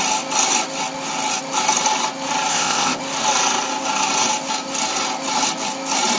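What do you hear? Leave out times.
Wood lathe turning a yellow wood blank while a hand-held gouge cuts it, shavings tearing off.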